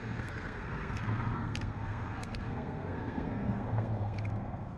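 Road traffic on the neighbouring highway bridge: a steady rush with a low hum that swells and eases slightly. A few short sharp clicks sound over it.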